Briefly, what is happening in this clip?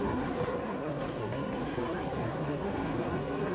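TGB Blade 1000 ATV's V-twin engine and tyres running at steady road speed, with wind rushing over the microphone.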